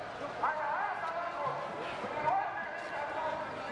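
Crowd hubbub: many people talking at once in the open air, their voices overlapping. A louder voice stands out about half a second in and again about two and a half seconds in.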